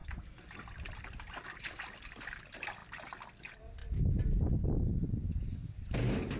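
Water sloshing and splashing as pieces of skinned fish are rinsed by hand in a steel plate. About three and a half seconds in, the water is tipped out onto a concrete floor in a heavier gush, and there is a sharp knock near the end.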